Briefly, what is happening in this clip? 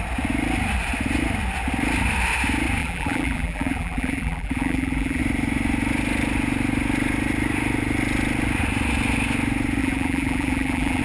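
Honda XR650 single-cylinder four-stroke engine, ridden on the move.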